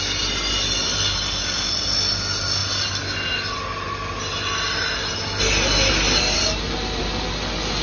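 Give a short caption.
Steel axe-head blank pressed against a motor-driven grinding wheel: a steady high screech of metal on the abrasive wheel over the motor's hum.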